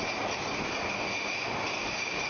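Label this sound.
subway train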